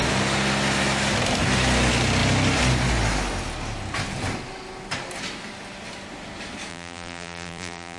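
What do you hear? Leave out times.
XH03-20 automatic concrete block making machine working through its cycle.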